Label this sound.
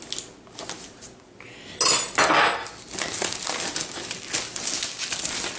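box unboxing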